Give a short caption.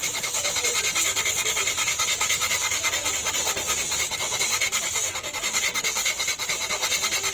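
An axe blade being sharpened by hand: a long sharpening tool is scraped rapidly back and forth across the steel bevel in a steady, continuous rubbing.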